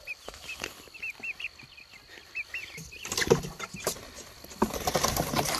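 Chickens peeping softly in a cardboard box, then wings flapping and feet scrabbling on the cardboard as they flap up onto the rim and fly out: a short loud flurry about three seconds in, and a longer one through the last second and a half.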